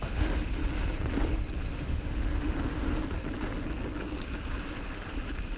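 Mountain bike descending fast on a dirt trail: a steady rush of wind on the helmet-camera microphone over tyre and drivetrain noise, with a couple of small knocks from the bike about half a second in.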